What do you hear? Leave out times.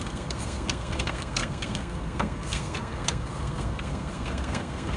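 Scattered faint clicks and taps of plastic kidney grilles being handled and pressed into place in the front panel of a BMW E34, over a low steady background rumble.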